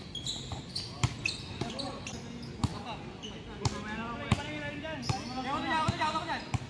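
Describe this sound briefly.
A basketball bouncing and slapping on an outdoor concrete court during a game, in sharp irregular strikes, with players shouting to each other.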